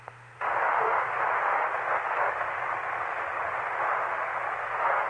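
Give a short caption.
Amateur radio FM receiver hiss.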